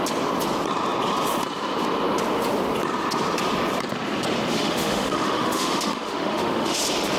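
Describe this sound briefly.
Tennis balls being struck by rackets in a volley exchange.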